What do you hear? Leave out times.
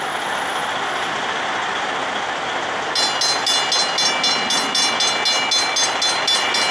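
Safetran mechanical crossing bells at a railroad grade crossing, striking rapidly and evenly as the crossing warns of an approaching train and the gates come down.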